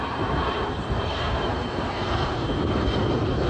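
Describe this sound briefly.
McDonnell Douglas MD-82 airliner with Pratt & Whitney JT8D turbofans flying low overhead.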